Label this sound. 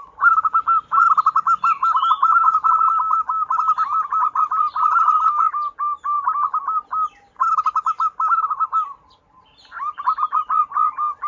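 zebra dove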